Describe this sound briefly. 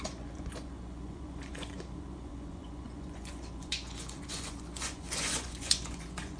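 Belgian Malinois eating chicken from a plate.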